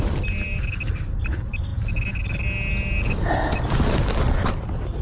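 Handheld metal-detecting pinpointer beeping while probed in a dig hole: a run of short high beeps that merges into a steady tone about two seconds in and breaks off about a second later, the pinpointer's signal for metal near its tip. A couple of knocks follow near the end.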